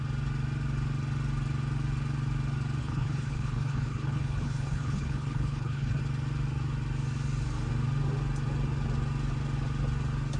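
A steady mechanical drone of a running motor, with a low hum underneath; a couple of faint clicks near the end.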